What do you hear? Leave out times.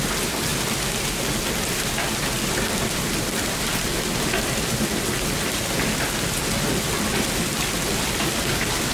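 Steady rain.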